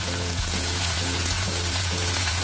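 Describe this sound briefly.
Shrimp and cabbage sizzling steadily in a hot pan as they are stir-fried, with a few sharp clicks of the metal spatula against the pan.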